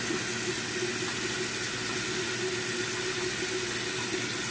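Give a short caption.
Bathroom sink tap running steadily while water is splashed onto the face by hand to rinse it.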